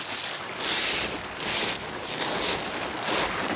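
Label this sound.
pebbles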